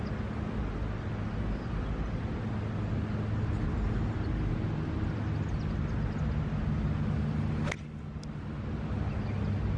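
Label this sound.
golf shot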